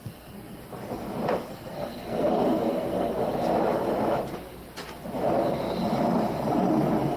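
The 3D-printed plastic tub of a tracked RC vehicle being turned around on a workbench, scraping and rubbing against the bench surface in two stretches of about two seconds. Three sharp plastic knocks come about one and a half seconds in, halfway through and at the very end.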